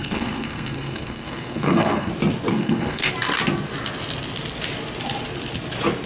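Cabbage omelette frying in olive oil in a pan over low heat: a steady sizzle with scattered small crackles, and two sharper clicks about two and three seconds in.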